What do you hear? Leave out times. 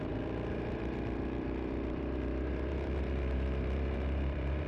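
Racing vehicle's engine running hard, heard close up from onboard.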